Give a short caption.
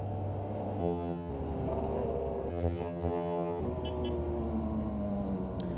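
Motorcycle engine running at a steady cruise, heard from the rider's own bike with wind rush over the microphone.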